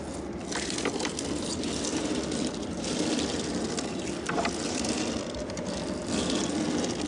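A small boat's engine running steadily, with a few sharp knocks and some rustling as a gill net is hauled aboard.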